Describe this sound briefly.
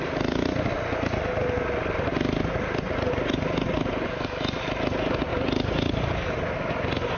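Mini bike's small engine running steadily as the bike is ridden, heard through a GoPro on the bike.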